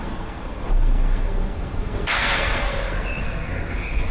people speaking, birds, steps, door slap, reverb.
Perugia, Italy, 23 May 2014